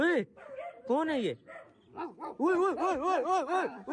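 Repeated short bark-like yelps, a loud one at the start, another about a second in, then a quick run of about six in a row near the end.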